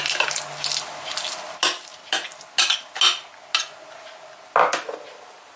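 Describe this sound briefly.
Small china bowls and a metal spoon clink and knock against a glass mixing bowl as raisins, nuts and cranberries are scraped into batter. The clinks are scattered, and some ring briefly.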